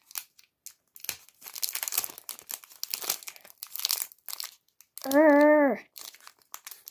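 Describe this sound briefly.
Foil wrapper of a Pokémon trading card booster pack crinkling and tearing as it is pulled open by hand.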